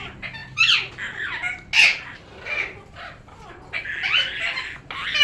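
Young grey African parrots calling: a few short separate calls, then a quicker run of overlapping calls from about four seconds in.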